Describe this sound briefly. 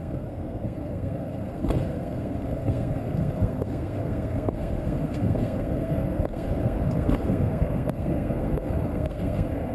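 A boat on its trailer being towed, heard from a camera mounted on the boat.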